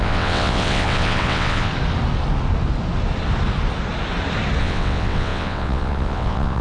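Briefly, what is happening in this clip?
Low rumble of a car moving slowly.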